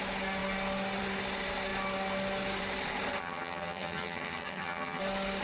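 CNC router spindle running at about 11,000 rpm, milling acrylic with a 3-flute end mill: a steady hum-whine over the hiss of the cut.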